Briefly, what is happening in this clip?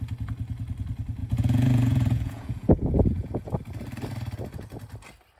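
An engine running with an even, rapid pulsing.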